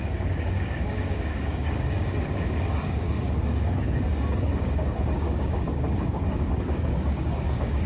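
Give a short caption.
Railroad turntable bridge rotating with a load of riders aboard, a steady low rumble of the turning bridge and its drive.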